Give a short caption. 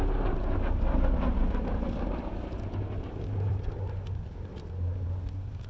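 Small metal hardware and keys handled and set down: scattered clicks, scrapes and key jangles from a solar panel's aluminium tilt bracket being fitted.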